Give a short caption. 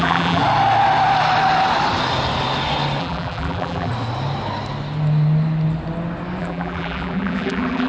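Seat hatchback being driven hard around a race circuit: the engine revs rise and fall through the gears.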